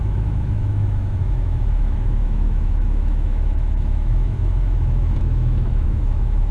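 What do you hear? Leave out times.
Western Star dump truck's diesel engine running, a low drone heard from inside the cab as the truck drives slowly, its pitch shifting up and down a little several times.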